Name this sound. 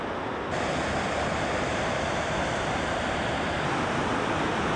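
river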